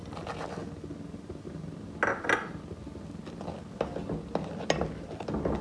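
Spoon stirring milk in an aluminium saucepan, clinking and scraping against the pan, with a louder clatter about two seconds in and quick ticks near the end.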